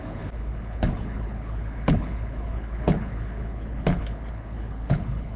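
Five heavy knocks or blows, evenly spaced about one a second, over a steady low background.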